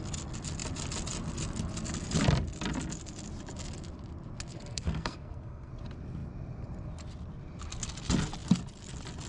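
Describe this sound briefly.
A landed bass thrashing in a landing net while the crankbait's treble hooks are worked loose: metallic jingling, rattling and clicking.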